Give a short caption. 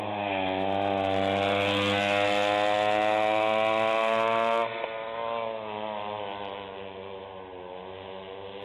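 Early-1960s McCulloch 100cc two-stroke chainsaw engine driving a go-kart at high revs.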